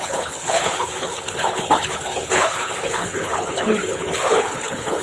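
Spoon and fork clinking and scraping against a bowl as meatballs in broth are cut and scooped, with wet eating sounds between the clicks.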